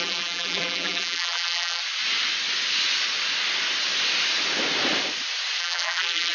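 Steam locomotive hissing steam steadily, with deeper surges near the start and again about four and a half seconds in.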